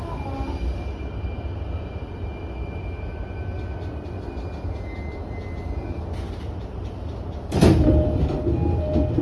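E233-series commuter train standing at a platform with a low steady hum, then about seven and a half seconds in two loud hissing blasts two seconds apart with short beeps between them: the doors closing.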